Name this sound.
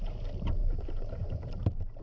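kayak paddle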